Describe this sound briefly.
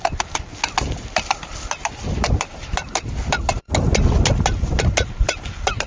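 Clip-clop of hoofbeats.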